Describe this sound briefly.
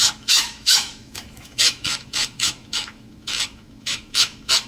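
Hand screwdriver tightening a screw into a Traxxas Slash's rear axle assembly: a brief rustle.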